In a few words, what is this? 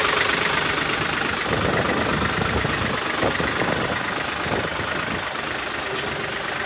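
tractor engine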